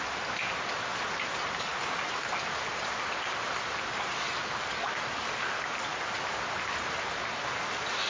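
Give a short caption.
Steady rain falling, an even hiss with many separate drops heard as scattered small ticks.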